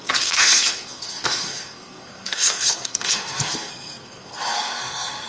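Sheets of paper rustling and sliding as pages are swapped, in a few short bursts with a softer rustle near the end.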